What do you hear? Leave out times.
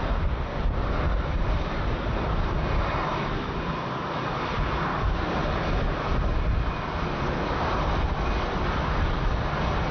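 Airbus A330 jet airliner landing: steady, loud jet engine noise with a deep rumble as it touches down and rolls out along the runway.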